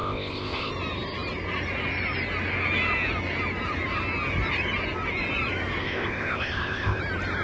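A large flock of seagulls feeding over the water, many cries overlapping into a continuous clamour, over a steady low rush of noise.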